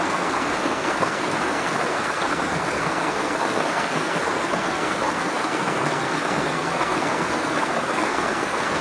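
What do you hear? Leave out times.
Shallow forest creek flowing steadily: an even rush of running water with no change in level.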